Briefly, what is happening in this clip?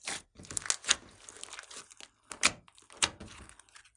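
Hands pressing, squeezing and stretching a large mass of glossy slime. It gives sticky crackles, clicks and squelches in bursts, with two short pauses.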